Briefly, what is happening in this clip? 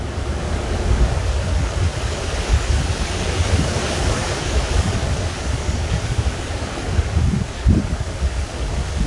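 Gusty hurricane wind from Hurricane Ian rushing through the trees, with low buffeting on the microphone.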